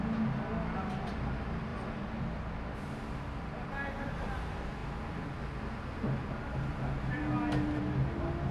Morning dustmen, Smíchov
Scary sounds woke me up in the morning